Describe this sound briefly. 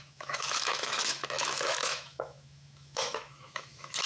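Clear plastic blister pack crinkling and crackling in irregular bursts with sharp clicks as it is pried open by hand and a diecast toy car is pulled out of it.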